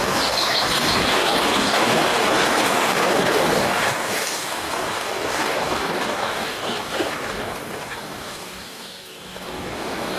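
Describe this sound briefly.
Flowing water rushing steadily like a stream or waterfall.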